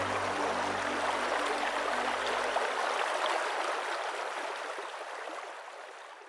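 Shallow stream running over rocks, a steady rush of water that fades out toward the end.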